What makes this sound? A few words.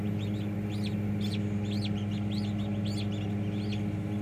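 duckling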